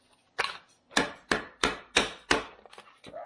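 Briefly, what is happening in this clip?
Package of Arm & Hammer Nubbies dental dog treats being handled and opened.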